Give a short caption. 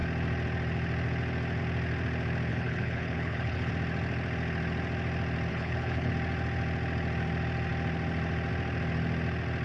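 Wooden abra water taxi's diesel inboard engine running steadily under way, with water rushing and splashing along the hull.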